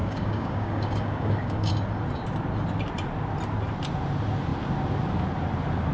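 Light metal clicks as a locking nut is fitted over the axle nut at the hub and turned by hand to line up the cotter-pin hole: a few scattered ticks over a steady low hum.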